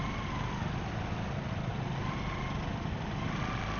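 Motor scooter engine running steadily at low speed while wading through floodwater, a low rumble under a faint whine that rises and falls gently in pitch a few times with the throttle.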